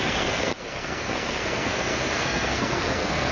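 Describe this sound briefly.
Heavy rain falling in a steady downpour.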